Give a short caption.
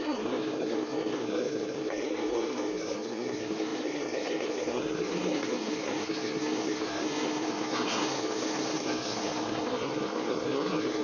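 00 gauge model of a British first-generation diesel locomotive running, giving a steady diesel engine drone.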